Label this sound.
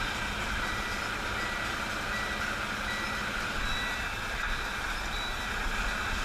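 back-up alarm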